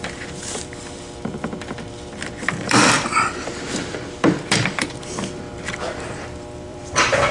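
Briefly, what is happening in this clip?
Scattered plastic clicks, taps and scrapes as a new plastic windshield cowl on a BMW E36 M3 is pressed and worked into place by hand.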